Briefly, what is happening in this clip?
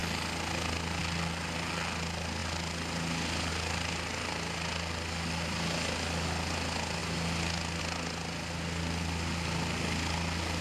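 Bell 206 helicopter running on the ground, its turbine engine and two-blade main rotor turning: a steady low drone with a hiss above it.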